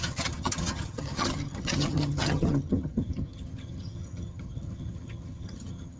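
A dog moving right by the microphone: a quick run of clicks and rustles with a few low thumps for about three seconds, then quieter steady background noise with occasional light ticks.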